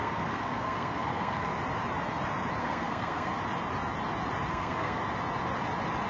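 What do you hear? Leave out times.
Muddy flash-flood water in a swollen torrent, rushing and pouring over a drop with a loud, steady rush that never lets up.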